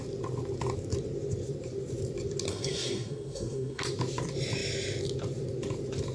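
Handheld screwdriver turning small screws out of an airsoft gearbox shell: faint scattered clicks and two short scratchy rasps, one sharper click in the middle.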